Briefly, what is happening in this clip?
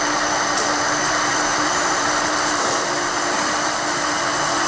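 Drill press running steadily, its cutter cutting into a part clamped in a machine vise. The level dips briefly a few times.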